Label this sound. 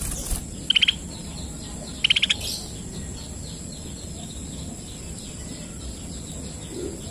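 bulbul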